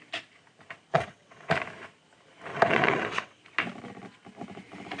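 Hard model-kit parts being handled and test-fitted onto a sculpture: a few light clicks and taps, with a longer, louder noise about two and a half seconds in.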